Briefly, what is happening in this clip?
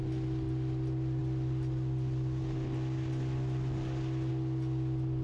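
Outboard motor of a small wooden fishing boat running steadily under way.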